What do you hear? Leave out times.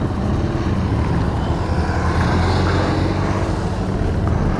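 A motorcycle engine running low and steady as the bike rolls slowly.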